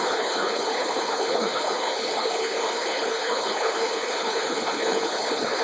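Handheld hair dryer running on a steady setting: an even rush of air with a constant hum.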